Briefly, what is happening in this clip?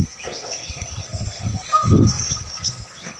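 Small birds chirping in many short calls, with a few low rumbles on the microphone.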